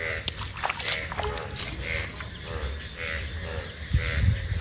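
Frogs calling in a repeating chorus, one call about once a second and shorter, lower calls about twice a second. A few sharp clicks in the first two seconds come from a hand working in the shallow water.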